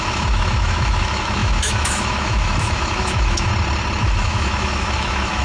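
Low, steady rumble of car cabin noise from the engine, with a few short sharp clicks about two seconds in and again past three and a half seconds.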